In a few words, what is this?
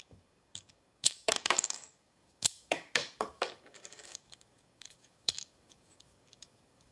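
plastic toy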